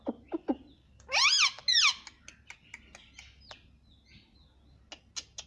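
Rose-ringed parakeet (Indian ringneck) calling: a few short, quick downward squeaks, then two loud calls about a second in that rise and fall in pitch, followed by scattered sharp clicks.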